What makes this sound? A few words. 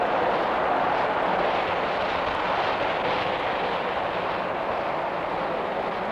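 vehicle noise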